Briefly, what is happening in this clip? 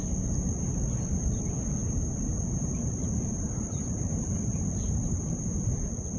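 Insects trilling steadily in a single continuous high-pitched tone, over a low background rumble.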